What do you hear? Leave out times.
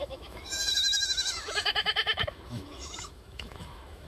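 Korean black goats bleating.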